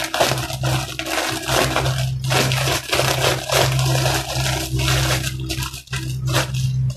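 Clear plastic packaging crinkling and crackling irregularly as it is handled and torn open by hand, thinning out near the end.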